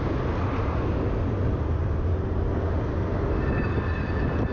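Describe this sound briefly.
Road traffic running beside a cycle path, heard from a moving bicycle with steady wind rumble on the microphone.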